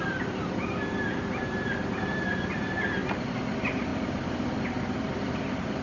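Outdoor street ambience: a steady low rumble of traffic or an engine, with thin high chirping bird calls over it in the first half. Near the end a louder engine hum comes in.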